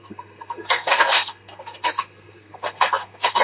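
Craft supplies being handled and sorted on a desk: a run of short scratchy rustles and clicks, bunched about half a second in and again around two and a half seconds in.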